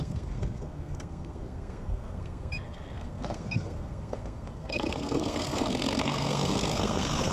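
An electric trolling motor starts about four and a half seconds in, and its propeller churns the water surface in a steady, rising wash. The shaft is too short for the boat, so the prop runs near the surface. Before it starts there is only a low wind rumble and a few small clicks.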